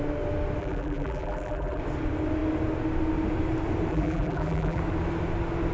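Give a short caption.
Seibu 2000 series electric train running, its motor whine rising slowly in pitch as the train gathers speed, over steady wheel and rail noise with occasional clicks.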